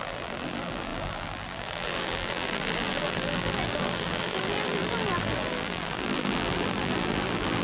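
Man-made waterfall pouring over rockwork: a steady rush of falling water that gets louder about two seconds in.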